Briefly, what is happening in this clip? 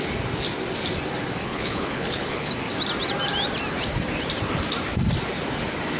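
Several small songbirds chirping and singing.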